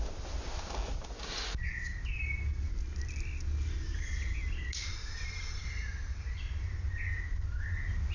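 Bedsheets rustling briefly, then, after an abrupt change, birds chirping in short repeated calls over a steady low rumble of outdoor ambience. A single sharp click comes about halfway through.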